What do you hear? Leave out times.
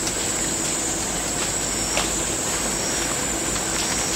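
Night-time rainforest insect chorus, quiet: a steady high-pitched drone of calling insects.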